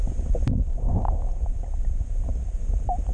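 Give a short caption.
Muffled low rumble of water heard through a submerged action camera's housing, with a few clicks, as a pike is let go by hand.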